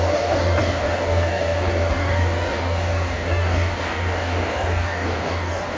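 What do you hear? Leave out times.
JR KiHa 40-series diesel railcar pulling away from the platform, its diesel engine running under power with a deep steady drone.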